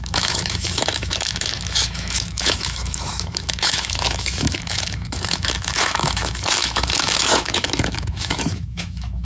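Cellophane wrapper of a trading-card cello pack crinkling and tearing as it is worked open by hand, a run of sharp crackles with the loudest ones in the second half, thinning out just before the end.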